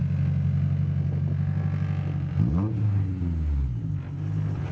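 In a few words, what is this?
car exhaust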